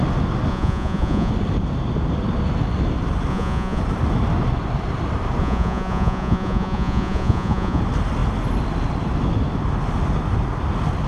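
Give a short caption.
Ducati motorcycle ridden slowly between lanes of heavy traffic, picked up from a camera on the bike: a steady mix of engine and road noise with the surrounding cars and trucks.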